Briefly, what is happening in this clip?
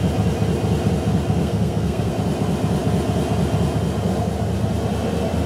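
Several diesel-electric locomotives of a Babaranjang coal train passing slowly at close range, their engines running with a steady low throb.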